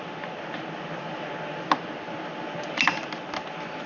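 Plastic dash trim plaque being pressed into its slot in the dash: a faint click about two seconds in, then a sharp double click around three seconds as its clips seat, with a few small ticks after.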